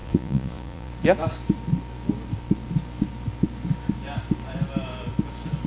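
A man's single rising "yeah?" about a second in, then faint, distant speech from a questioner off the microphone. Under it runs a continual train of low, soft thumps, about three a second.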